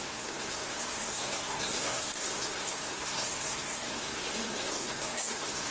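Soft rustling and scuffling of a German Shepherd puppy and a small dog wrestling in play, over a steady hiss, with a few faint clicks.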